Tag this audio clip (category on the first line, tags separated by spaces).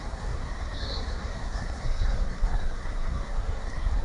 Soundscapes > Nature
phenological-recording meadow